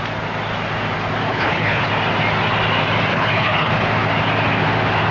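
Fire apparatus engines running while pumping water: a steady low hum under a hiss that grows gradually louder.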